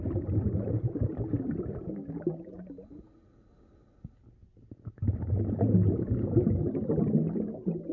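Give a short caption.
Scuba diver breathing underwater through a regulator.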